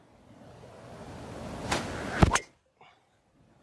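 A golf driver striking a ball: one sharp, loud crack about two and a half seconds in, with a smaller click just before it. It is preceded by a rushing noise that builds steadily until the strike.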